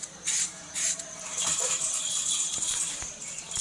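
Rustling and light scraping of hands moving over skin and paper and handling small objects, with a few soft clicks and taps.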